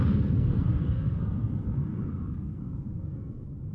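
A low rumble dying away steadily, the decaying tail of a loud boom.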